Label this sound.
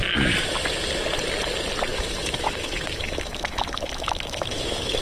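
simmering curry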